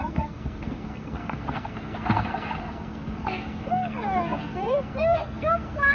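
Water splashing in a swimming pool about two seconds in, then young children's high voices calling out with sliding pitch in the second half.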